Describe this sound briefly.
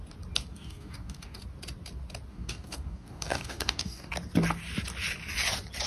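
Scissors snipping through a sheet of grid paper.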